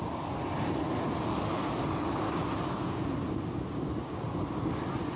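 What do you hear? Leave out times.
Ocean surf breaking and washing up over the sand, with wind buffeting the microphone.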